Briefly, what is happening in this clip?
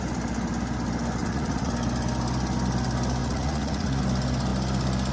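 Kubota L4508 tractor's diesel engine running hard under load in deep mud.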